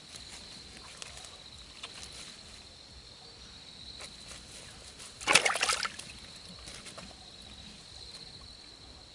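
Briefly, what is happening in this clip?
Water sloshing and splashing in separate bursts.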